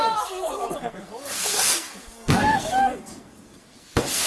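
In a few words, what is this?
fireworks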